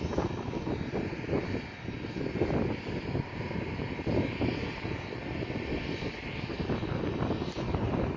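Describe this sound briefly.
Wind buffeting the microphone: a low, irregular rumble that swells and eases in gusts.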